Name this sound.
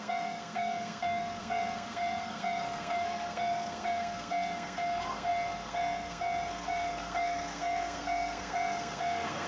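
crossing bell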